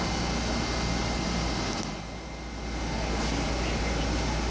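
New York City subway 7 train running on the elevated steel track: a loud, steady rumble of wheels and motors on rail, with a thin steady whine. The noise dips briefly about two seconds in and then comes back up.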